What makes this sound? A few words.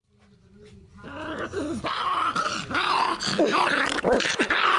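dog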